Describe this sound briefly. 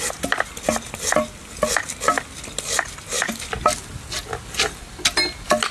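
A knife chopping onion.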